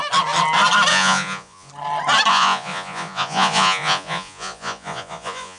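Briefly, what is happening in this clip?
Domestic geese honking.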